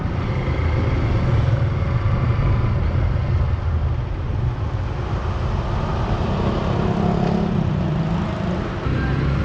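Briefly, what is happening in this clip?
Single-cylinder engine of a Honda XR150 motorcycle running while riding through city traffic, its note shifting in steps several times as the rider changes speed. Other scooters' engines pass around it.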